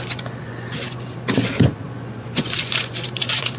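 Deli paper crinkling and rustling as hands press and handle it, with a few sharp taps, the loudest a little under two seconds in.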